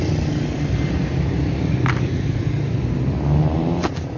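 Steady low rumble of a motor vehicle's engine running. A short click comes about two seconds in, and a sharper knock follows just after four seconds.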